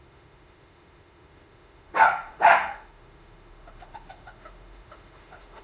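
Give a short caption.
Dog barking in short bursts, mostly in pairs, about ten barks in all.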